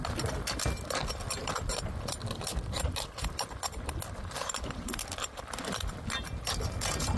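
Metal ladle clinking and scraping against a metal cooking pot while stirring crabs and fish being sautéed: many quick, irregular clinks.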